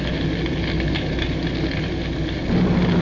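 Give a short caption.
Steady crackling, rumbling noise of a large fire, with a low steady hum beneath it.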